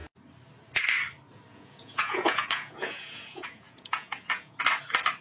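A kitten eating fried egg off a plate: an irregular run of short, wet chewing and lapping clicks.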